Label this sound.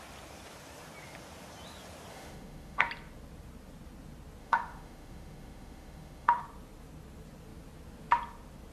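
dripping liquid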